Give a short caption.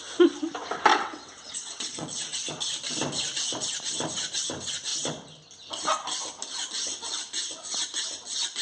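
A dull kitchen knife, freshly wetted, being sharpened by rubbing it back and forth on a flat block: a rapid, rough, high scraping, broken by brief pauses.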